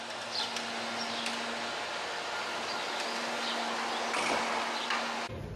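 Steady hiss with a faint low hum, heard from inside a car waiting at the curb, with a brief sharp knock about four seconds in. A little over four and a half seconds in, the sound cuts abruptly to a deep steady bass.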